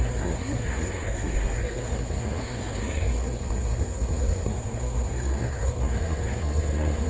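Steady, high-pitched chorus of insects such as crickets, with a low rumble underneath.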